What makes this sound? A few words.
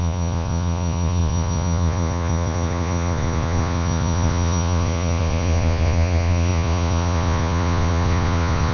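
fire engine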